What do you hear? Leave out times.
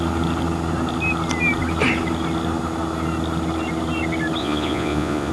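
A steady low mechanical drone, like a distant engine.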